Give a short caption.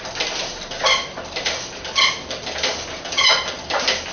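Myon humanoid robot walking backwards.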